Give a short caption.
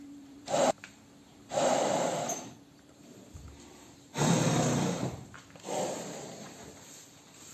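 Horses snorting: four noisy blasts of breath through the nostrils.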